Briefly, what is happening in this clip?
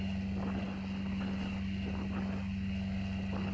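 Boat's inboard engine running steadily under way, a loud, even low drone.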